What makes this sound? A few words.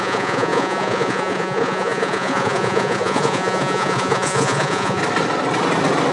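helicopter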